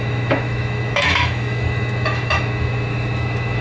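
Kitchenware clinking and knocking: a sharp clatter about a second in, with a few lighter knocks before and after it, over a steady low hum.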